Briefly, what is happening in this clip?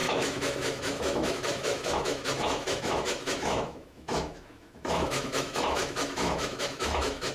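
Raw pumpkin being grated on a coarse hand grater.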